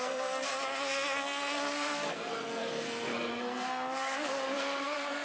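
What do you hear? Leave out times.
Racing motorcycle engines at high revs as classic superbikes ride through a chicane, the engine note drifting down and jumping back up a few times as the riders brake, shift and accelerate.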